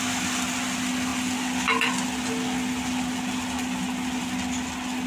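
Rice-flour and grated-cucumber batter sizzling steadily on a hot, oiled cast-iron tava as it is poured and spread, with one brief sharper sound about one and a half seconds in.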